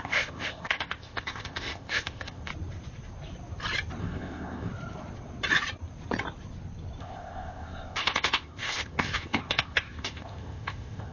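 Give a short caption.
Bricklaying by hand: a steel trowel tapping and scraping on red clay bricks and wet cement mortar as bricks are set into place.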